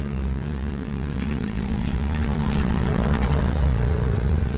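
A motor vehicle engine running close by, with a low steady drone that grows louder toward the middle and eases slightly near the end.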